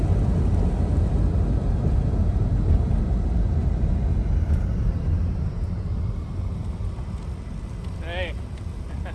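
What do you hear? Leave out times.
Car driving along a highway, heard from inside the cabin.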